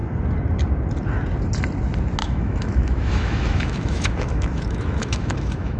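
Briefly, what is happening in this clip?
Thin ice on a frozen puddle crackling and crunching under a wire fox terrier as it rolls and wriggles on it, a string of irregular sharp cracks and clicks.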